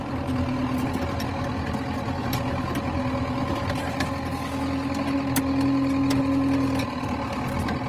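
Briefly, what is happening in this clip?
New Holland TD 5.90 tractor's diesel engine running steadily, heard from inside the cab.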